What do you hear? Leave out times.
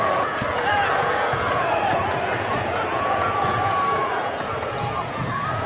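A basketball being dribbled on a hardwood gym floor amid the chatter of a crowd of spectators.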